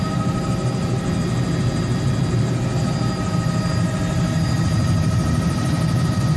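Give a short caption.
Helicopter in flight heard from inside the cabin: a steady low rumble from the rotor and engine with several constant high whining tones over it.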